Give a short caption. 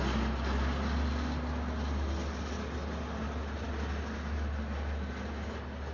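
New Holland 655E backhoe's diesel engine running with a steady low drone while plowing.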